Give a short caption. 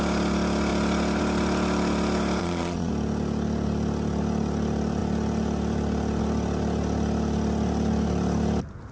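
Honda BF2D 2 hp four-stroke outboard motor running steadily under way.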